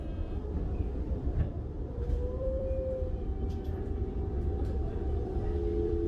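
Toei 5300 series electric train running on the rails, heard from inside the car: a steady low rumble of wheels on track with the Mitsubishi GTO-VVVF inverter and traction motors whining in steady tones. One tone glides up and back about two seconds in, and two strong steady tones come in near the end.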